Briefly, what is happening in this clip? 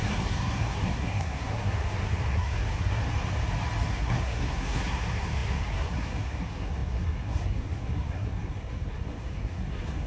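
Steady low rumble of a passenger train running at speed, heard from inside the carriages.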